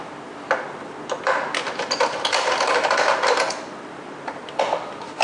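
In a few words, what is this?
screwdriver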